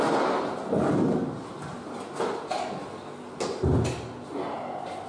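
Internal door slabs being handled: one is slid off a stack on the floor and lifted upright, giving scraping and a series of knocks and thuds, the loudest a heavy low thump about three and a half seconds in.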